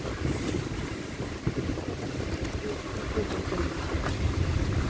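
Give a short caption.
Steady low rumble of a safari vehicle driving slowly along a dirt forest track, heard from on board, with wind buffeting the microphone.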